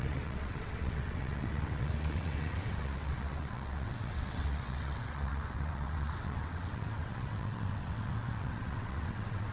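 Steady low rumble of a vehicle, even throughout with no clear beat.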